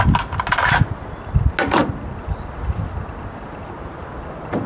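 Metallic clicks and clatter of a Ruger Ranch Rifle being handled after firing: a quick rattle of clicks in the first second, then two sharp clacks about a quarter second apart.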